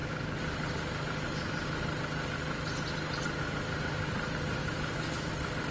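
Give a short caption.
A car engine idling steadily, with a steady high tone running over it.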